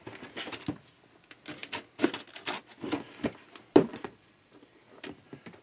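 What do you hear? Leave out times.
Hands handling a cardboard mailing box: irregular taps, scrapes and rustles of cardboard.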